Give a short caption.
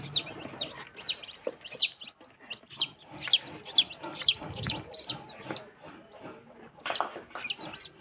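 Newly hatched chicks peeping.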